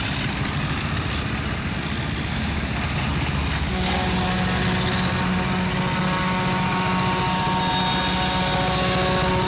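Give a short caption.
Farm tractors with diesel engines running steadily as they drive past in a slow procession.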